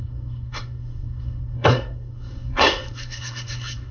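A man drinking beer from an aluminium can: quiet swallowing and handling sounds, with a short sharp sound about two seconds in and a louder one just before three seconds, followed by a breathy rush of air that fades over about a second. A steady low hum runs underneath.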